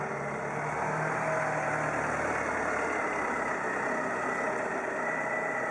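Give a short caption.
Clark 5-tonne forklift's engine running steadily as the truck drives along and turns.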